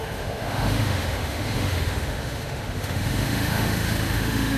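A motorbike engine running nearby, a low rumble that swells about three seconds in.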